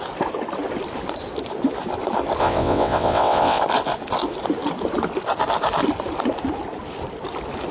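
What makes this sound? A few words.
knife cutting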